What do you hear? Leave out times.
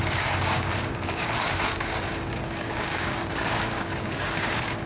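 Crumpled brown kraft packing paper crinkling and rustling in irregular bursts as it is handled and pulled around a long wrapped sword.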